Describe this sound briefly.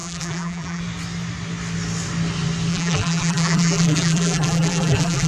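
A motor engine running steadily with a low hum, slowly getting louder.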